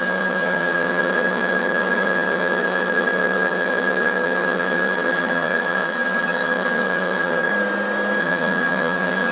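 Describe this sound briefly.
John Deere tractor running steadily, heard from inside its closed cab.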